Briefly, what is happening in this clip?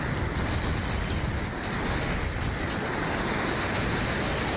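Wind rushing over the onboard camera of a foam RC plane in flight.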